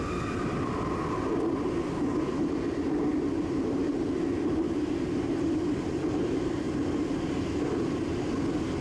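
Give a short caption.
Sendai Subway Tozai Line 2000 series train running at speed through a tunnel between stations, a steady rumble and rush of wheels and air heard from inside the car.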